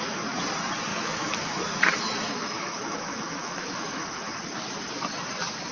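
A chorus of insects chirring steadily at a high pitch, with one short sharp tick a little over one and a half seconds in.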